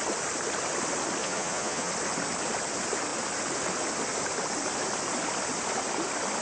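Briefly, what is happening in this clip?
Shallow river rushing over a rocky riffle, a steady even babble of water. Over it, a constant high-pitched drone of summer cicadas.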